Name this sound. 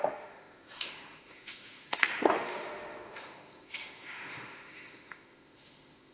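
billiard balls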